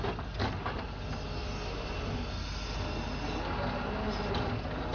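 Heavy farm machinery running: a steady low engine drone with irregular knocks and rattles over it.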